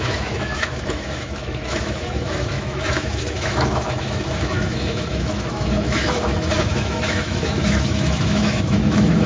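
Onion, yogurt and tomato masala sizzling as it fries in a black karahi. A yellow spatula scrapes and stirs it, giving short scraping strokes over the steady sizzle.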